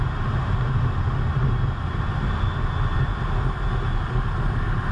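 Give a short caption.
Steady roar of a Eurofighter Typhoon's twin Eurojet EJ200 turbofans and rushing airflow, heard from inside the cockpit in low-level flight.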